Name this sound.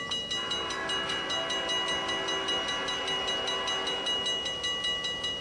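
train horn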